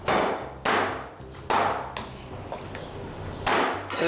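Meat cleaver chopping a raw lamb shoulder into chunks on a wooden cutting board: about five sharp chops, irregularly spaced, each with a short ring.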